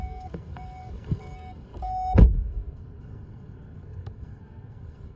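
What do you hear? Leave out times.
Volkswagen Tiguan driver's door opened with a latch click and clunk.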